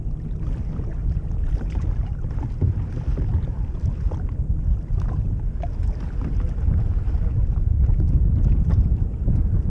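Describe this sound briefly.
Wind buffeting the microphone, a steady low rumble, with water sloshing around a plastic kayak drifting on shallow water.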